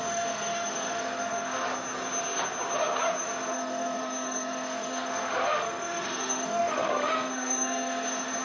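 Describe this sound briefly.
Vacuum cleaner running steadily: a continuous rush of air over a constant motor hum, with a few short bumps now and then.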